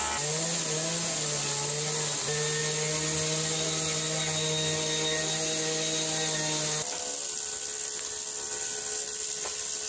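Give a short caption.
Industrial wood planer running with a timber beam feeding through its cutterheads: a steady machine drone over a high hiss of cutting.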